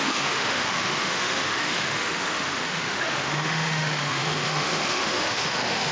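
Steady outdoor street noise of motor traffic and engines, with a few light clicks and a faint high tone near the end.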